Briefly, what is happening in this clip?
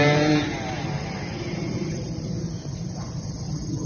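Steady high chirring of insects over a low rumble.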